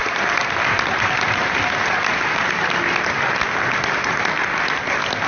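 Audience in a ballroom applauding at the end of a speech, a dense, steady patter of many hands clapping, with sharp close claps from people right by the phone.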